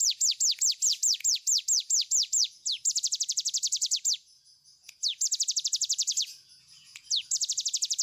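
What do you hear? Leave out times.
A cigun (ciblek gunung, a brown prinia) singing its long 'ngebren' trill.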